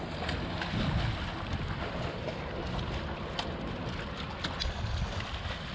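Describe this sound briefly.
Hooked spring Chinook salmon thrashing and splashing at the surface beside the boat as it is netted, with a few sharp splashes standing out. Wind rumbles on the microphone throughout.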